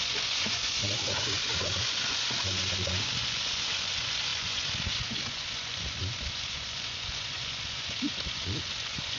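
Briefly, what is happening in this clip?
Chicken pieces sizzling in a hot wok-style pan while a metal spatula stirs them, with scattered scrapes and taps of the spatula on the pan.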